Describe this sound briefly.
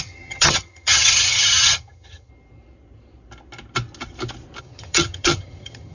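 Hand tools and metal parts of a Stihl cut-off saw clicking and clinking during hands-on disassembly.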